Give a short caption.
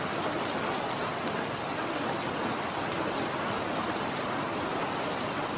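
Steady rain falling, with single drops ticking sharply here and there over the even patter.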